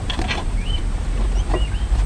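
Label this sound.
carpet handling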